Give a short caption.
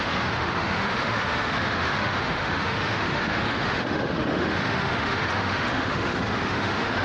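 Intermodal freight train's container cars rolling across a railway bridge: a steady rush of wheels on rail, with road traffic passing below.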